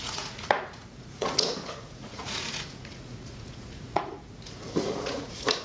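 Small empty essential-oil vials knocking and clinking against each other and the packaging as they are handled and counted, a scattering of light clicks with some rustling in between.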